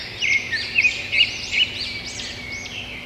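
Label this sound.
bird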